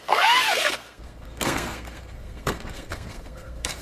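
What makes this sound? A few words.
tent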